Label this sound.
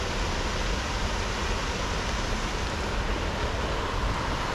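weir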